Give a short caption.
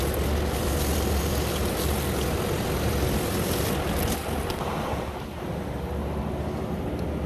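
Steady rushing spray of a hose washing down a large rooftop refrigeration rack condenser coil, over a continuous low rumble.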